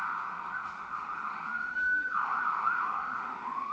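Emergency vehicle siren wailing: it holds a high pitch, falls sharply a little past two seconds in, and rises back near the end.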